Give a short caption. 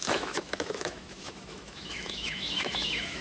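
A cardboard mailing box being pulled and torn open by hand.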